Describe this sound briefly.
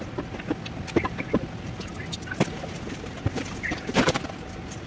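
Scattered light clicks and knocks of clothes and a plastic hanger being handled.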